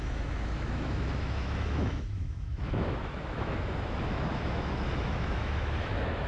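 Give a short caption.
Royal Enfield Interceptor 650's parallel-twin engine and exhaust running steadily while cruising, mixed with road and wind rush, dipping briefly a few times.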